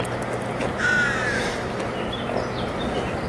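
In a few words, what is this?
crow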